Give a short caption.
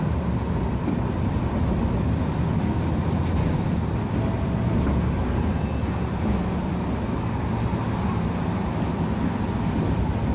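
Mercedes-Benz Citaro city bus heard from inside the cabin while under way: a steady low engine drone with road noise.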